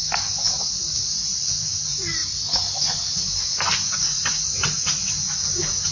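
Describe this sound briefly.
Steady high-pitched drone of a chorus of insects, with a few short squeaks and clicks over it.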